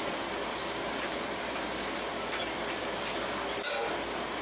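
A steady rushing noise runs under a metal spatula sliding and clicking against a stainless frying pan as a blackened salmon fillet is lifted out, with the loudest clink about four seconds in as it is set down on the plate.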